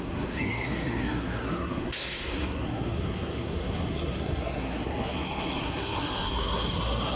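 JR West 223 series electric train running at the platform, with a steady rumble of wheels on rail. Its traction motors whine steadily upward in pitch over the second half as it accelerates. A falling whine comes early on, and a single loud sharp click comes about one and a half seconds in.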